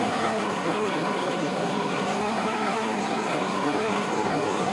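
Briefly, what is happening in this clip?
Engine of an off-road side-by-side running under way on a dirt trail, heard from on board, its pitch rising and falling with the throttle.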